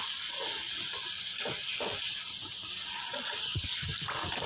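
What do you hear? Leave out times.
Doughnuts deep-frying in hot oil: a steady high sizzle.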